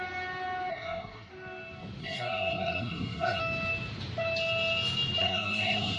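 A diesel locomotive horn holds one steady chord that cuts off about a second in. Then a second locomotive horn with a different pitch sounds in a string of short blasts, about one a second, over street and traffic noise.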